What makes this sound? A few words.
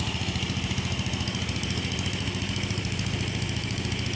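road roller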